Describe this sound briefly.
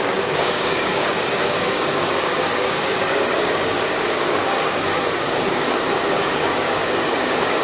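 A steady, even rushing hiss with no breaks or changes in level.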